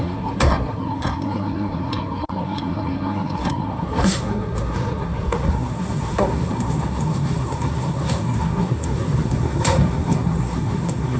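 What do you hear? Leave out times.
Steady low hum of a running oven, broken by several sharp knocks and clatters as the oven door and a glass pie dish are handled.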